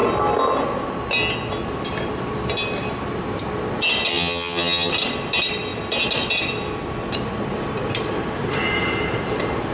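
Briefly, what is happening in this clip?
Metal clinks and clanks as short steel pipe pieces and copper tubes are set down and arranged on firebricks.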